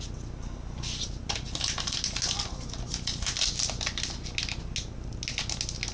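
Baseball card pack wrapper being torn open and crinkled by hand: a quick run of sharp crackles that starts about a second in.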